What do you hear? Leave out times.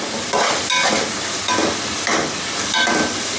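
A wooden spatula stirring a frying onion-tomato masala in an aluminium karahi, giving a quick, irregular run of scrapes and knocks against the pot over a steady sizzle.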